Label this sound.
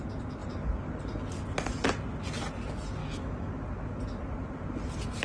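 clicks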